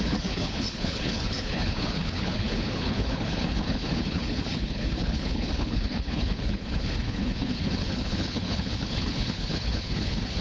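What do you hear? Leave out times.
Freight cars of a slow-moving manifest train rolling past: the steady rumble and clatter of steel wheels on the rails.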